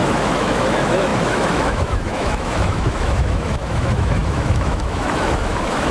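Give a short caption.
Fast mountain river rushing over rocks: a steady, loud water noise.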